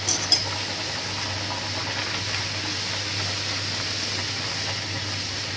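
Puris deep-frying in hot ghee in a kadai: a steady sizzle, with a couple of brief clicks about half a second in.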